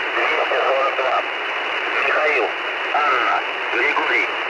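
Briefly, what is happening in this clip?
Shortwave receiver static from the Russian military station 'The Squeaky Wheel' (Al'fa-45) on 5473 kHz, with a weak voice reading out a message of number groups and a code word barely above the hiss.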